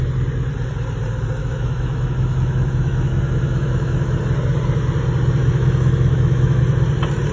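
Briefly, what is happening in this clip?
Dodge Ram pickup's Hemi V8 running at a low, steady crawl through soft sand, growing gradually louder as the truck comes closer.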